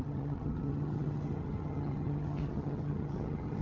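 Diesel railcar running along the track, heard from inside the car: a steady low engine drone with a few held tones, and a few faint clicks.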